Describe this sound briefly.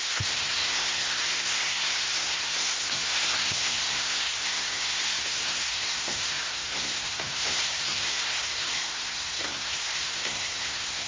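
A few sharp knocks.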